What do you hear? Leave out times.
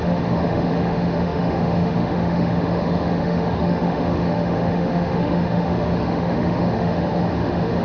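Steady background hum: a constant low droning tone over an even rushing noise, unchanging throughout.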